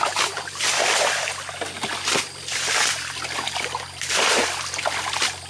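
Shallow, muddy running water splashing in several short, irregular bursts, over a faint steady trickle.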